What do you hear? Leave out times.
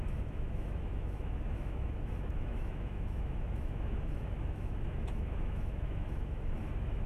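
Lorry cruising at motorway speed, heard from inside the cab: a steady low rumble of engine and road noise that does not change.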